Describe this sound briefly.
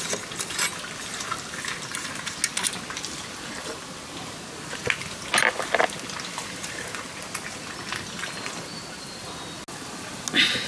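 A metal rod scraping and clinking against a metal pipe while it is worked in a plastic basin of liquid, with scattered sharp metallic clicks.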